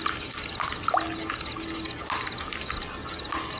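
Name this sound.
whisk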